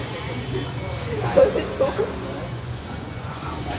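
Short laughter and a few voices over a steady low rumble of road traffic.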